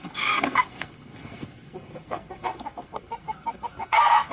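Cornish Cross meat chicken clucking, a fast run of short clucks several a second starting about two seconds in. Two brief rustles, one near the start and one near the end.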